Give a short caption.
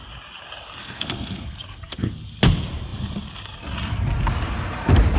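Stunt scooter wheels rolling on wooden skatepark ramps.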